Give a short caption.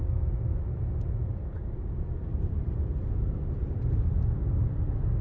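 Cabin noise inside a Mercedes A-Class driven hard: a steady, heavy low rumble of engine, tyres and road, with a faint steady engine tone above it.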